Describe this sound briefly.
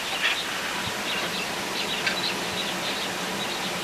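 Steady outdoor hiss with scattered short, high chirps of small birds.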